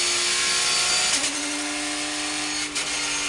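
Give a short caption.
Porsche race car's engine heard from inside the cockpit at race pace. Its pitch climbs under throttle and drops back sharply several times at gear changes and lifts.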